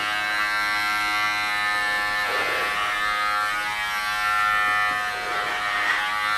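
Electric hair clippers running steadily while shaving a head, a constant buzz with brief swells as the blades pass through hair about two and a half and five and a half seconds in. The head is about halfway shaved.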